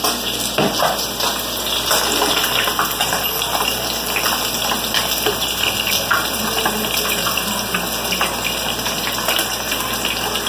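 Breaded fillets shallow-frying in hot oil in a deep pan: a steady sizzle with scattered crackles and pops.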